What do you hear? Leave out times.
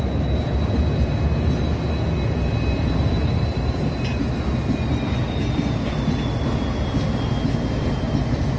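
Diesel freight locomotives rolling slowly past: a steady engine and wheel rumble.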